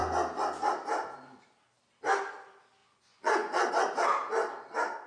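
An animal calling in short, rapid barking yelps: a quick run of about six, a lone call a second later, and a second run of about six near the end.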